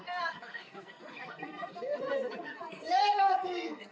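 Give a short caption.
Voices talking throughout.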